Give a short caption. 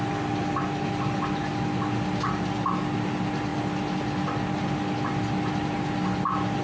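Aquarium pump humming steadily.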